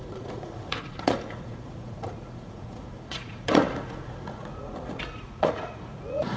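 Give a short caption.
Skateboards rolling on rough pavement, with sharp pops and the clack of wheels and trucks landing as tricks are done, several times over.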